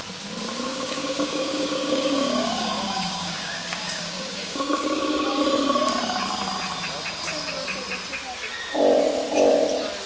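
Recorded dinosaur calls played from a dinosaur park's loudspeakers: two long, low calls, each sliding up and then down in pitch over about four seconds, then two short rough calls near the end.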